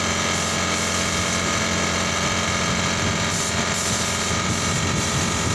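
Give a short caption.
Compressed-air paint spraying.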